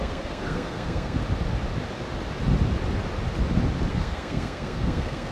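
Wind buffeting the microphone in uneven gusts, strongest about two and a half to four and a half seconds in, over a steady rushing of water from a large waterfall.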